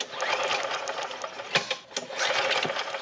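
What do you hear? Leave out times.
Walk-behind lawn mower's small single-cylinder overhead-valve engine: a run of clicks and clatter.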